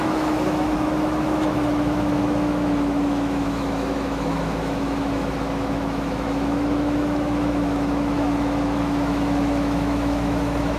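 Caterpillar E120B tracked excavator's diesel engine running at a steady pitch while the machine digs and swings its arm.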